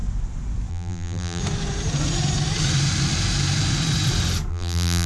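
Ryobi 18 V cordless drill boring down into plywood. The motor speeds up with a rising whine about a second in and runs steadily. It stops briefly near the end, then starts again with a falling whine.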